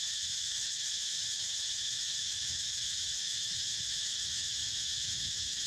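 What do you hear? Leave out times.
Steady, high-pitched chorus of insects buzzing without a break, holding an even level throughout.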